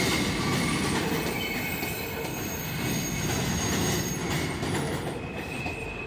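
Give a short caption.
New York City subway train running through the station on the steel elevated structure: a steady heavy rumble with wheel clatter.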